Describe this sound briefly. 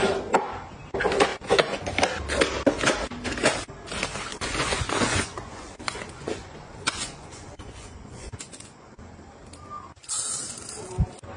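Hands unpacking parcels: plastic packaging crinkling, packing tape being peeled off a cardboard box, and cardboard and plastic containers tapping and scraping, heard as many short, irregular crackles and knocks.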